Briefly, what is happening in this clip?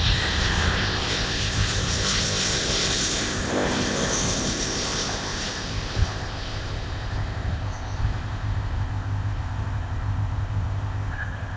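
Two jet airliners on final approach pass low overhead one after the other.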